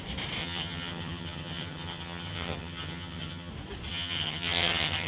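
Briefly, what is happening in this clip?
Freight train of loaded flatcars rolling slowly past.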